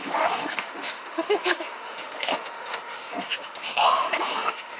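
Dogs jostling and scrambling over a person's lap, with two short dog barks, the louder one about four seconds in.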